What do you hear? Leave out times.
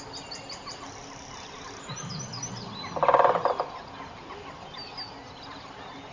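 Great spotted woodpecker drumming on a tree.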